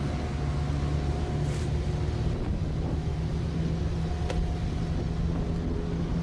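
An engine running steadily nearby: a low, even hum with a faint higher tone over it, and a couple of light clicks.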